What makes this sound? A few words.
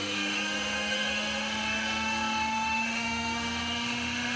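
race car engine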